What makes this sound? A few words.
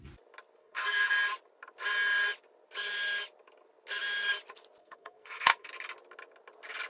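cordless drill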